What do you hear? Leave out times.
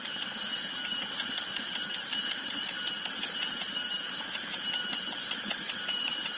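Steady high hiss of outdoor background noise.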